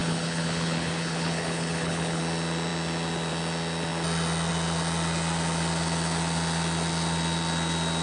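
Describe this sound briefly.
CNC router spindle running a large panel-raising cutter through a cherry panel, a steady high-speed machine whine over a hiss of cutting.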